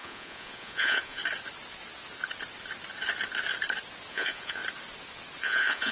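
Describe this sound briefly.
Screwdrivers, pens and markers clinking and rattling against each other as hands rummage through a cluttered wooden drawer, in several short bouts of clatter.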